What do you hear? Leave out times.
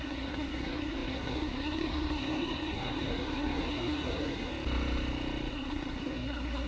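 Yamaha XT250's single-cylinder four-stroke engine running steadily under way.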